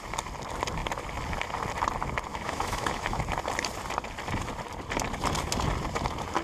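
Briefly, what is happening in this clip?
Trek Slash 8 mountain bike rolling down a rocky trail: tyres crunching over loose stones, with a constant clatter of knocks and rattles from the bike as it bounces over rock.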